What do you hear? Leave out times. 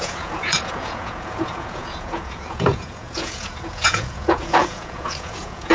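Silicone spatula stirring flour into thick batter in a glass bowl, with a handful of sharp clicks and knocks as it strikes the bowl.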